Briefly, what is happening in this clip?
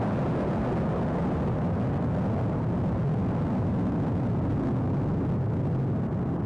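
Concorde's four Olympus 593 turbojets at full thrust with afterburners lit, as the aircraft climbs away in an aborted landing (go-around). Loud, steady jet noise without a break.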